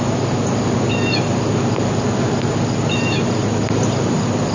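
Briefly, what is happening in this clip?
Steady high-pitched insect chorus in summer woodland.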